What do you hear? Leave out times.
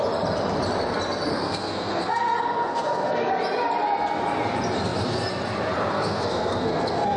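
Basketball being dribbled on a hardwood gym court during live play, under steady crowd chatter echoing in a large hall.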